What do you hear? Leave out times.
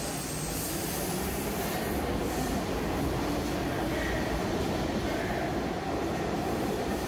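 R62A subway train pulling out of the station.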